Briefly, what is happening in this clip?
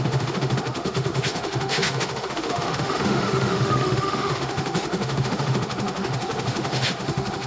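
Elnoss computerized embroidery machine stitching out a design, its needle mechanism and hoop carriage running steadily at speed, with a few sharp clicks along the way.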